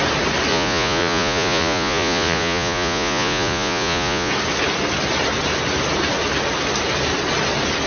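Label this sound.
rain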